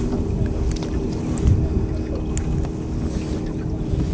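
A boat's motor humming steadily under wind buffeting the microphone, with a couple of faint ticks.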